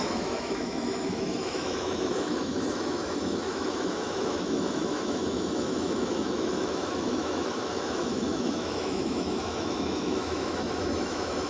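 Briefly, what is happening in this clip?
Camping gas blowtorch flame burning with a steady rushing noise as it heats a fluxed steel crankshaft for silver soldering.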